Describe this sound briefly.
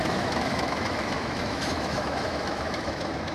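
Class 37 diesel locomotives, with English Electric V12 engines, running past with a rake of test coaches.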